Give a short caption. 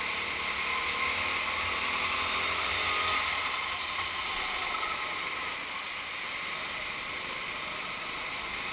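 Racing go-kart engine revving up and down again and again through the corners of the lap, the pitch rising on the straights and dropping into the turns.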